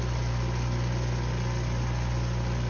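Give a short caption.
Boat motor running steadily at a constant speed, a continuous low engine hum that does not change in pitch or level.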